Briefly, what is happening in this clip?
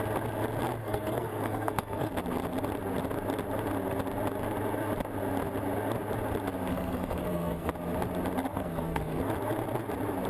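Racing outboard engine of an OSY-400 class raceboat running hard and steady, heard from on board the boat.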